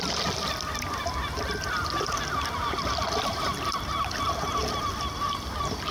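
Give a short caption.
Birds calling: a long, dense run of short, quick calls that overlap one another.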